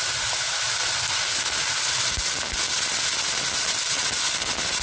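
Onions, garlic and shredded carrots frying in oil in a pan: a steady sizzle. It grows a little louder about two seconds in, with a few light clicks, as green peas are tipped into the pan.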